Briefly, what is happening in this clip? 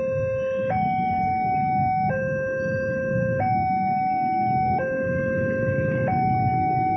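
Level-crossing warning alarm sounding a two-tone hi-lo signal.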